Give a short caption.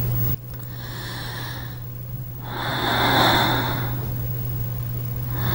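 A person breathing in long, slow breaths.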